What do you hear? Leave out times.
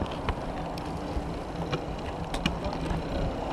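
Wind rushing over a handlebar-mounted camera's microphone on a moving road bike, with tyre noise and a few sharp clicks and rattles as the bike rolls over bumps in the pavement.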